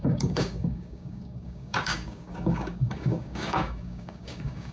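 Scattered light clicks and knocks of plastic measuring spoons and ingredient bottles being handled on a wooden tabletop, the sharpest about half a second and two seconds in.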